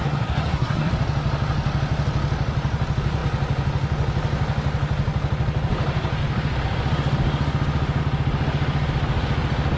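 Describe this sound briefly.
A motorcycle engine running steadily under way, with a fast even pulse from its firing, over a constant haze of road noise.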